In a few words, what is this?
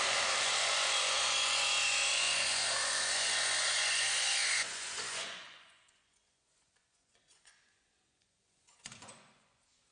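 reciprocating saw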